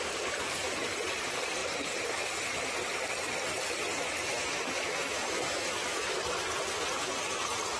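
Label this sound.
stream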